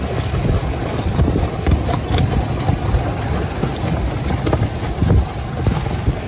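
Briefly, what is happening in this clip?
Wind buffeting the microphone over choppy water, with waves washing against and over a stone breakwater. A few sharper knocks stand out.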